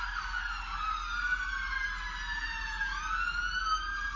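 Several emergency-vehicle sirens sounding at once. A fast warbling yelp in the first second gives way to slow, overlapping rising-and-falling wails, and another wail starts about three seconds in.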